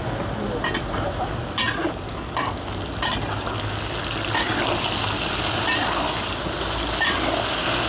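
Diced potatoes sizzling in hot oil in a deep black pan, stirred with a metal spatula that clicks and scrapes against the pan about eight times. The sizzle grows steadily louder.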